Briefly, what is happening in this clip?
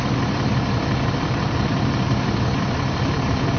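Caterpillar C13 ACERT diesel engine of a 2009 NABI 416.15 (40-SFW) transit bus, heard from on board.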